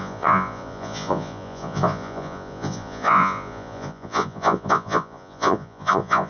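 Chef's knife cutting through an apple onto a wooden cutting board: a few separate sharp strokes in the first half, then a quicker run of chopping knocks in the second half as the apple is diced.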